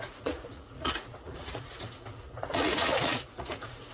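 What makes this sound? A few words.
sewing machine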